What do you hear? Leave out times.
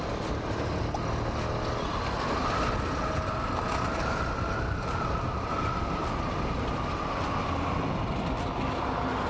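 Bajaj motorcycle engine running while riding in city traffic, with wind and road noise.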